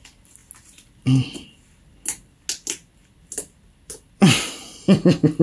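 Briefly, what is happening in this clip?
Homemade slime squished and stretched by hand.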